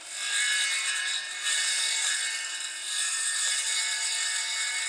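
Hitachi 18V cordless circular saw cutting slowly through a fibreglass tent-pole rod. The steady whine of the spinning blade and motor runs under a loud, harsh grating cut that starts about half a second in.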